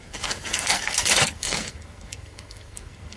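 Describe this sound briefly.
Incense sticks handled and slid into thin clear plastic bags: intermittent crinkling and rustling of the plastic with brief scrapes of the sticks, in short irregular bursts with quiet gaps between.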